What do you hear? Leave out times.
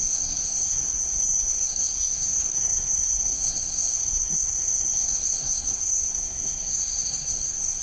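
Chorus of rainforest insects at night: a steady high-pitched trill.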